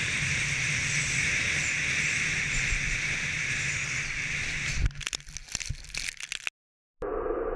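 Snowboard carving over packed snow with wind rushing on the action-camera microphone. About four and a half seconds in there is a loud thump, followed by a second and a half of broken knocks and scrapes, typical of a fall. After a brief gap the same ride sound returns duller, with its high end cut off.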